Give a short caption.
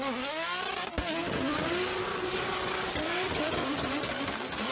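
BMW E46 drift car's engine revving hard, its pitch repeatedly rising and falling, while the rear tyres squeal and spin through drifts and a burnout.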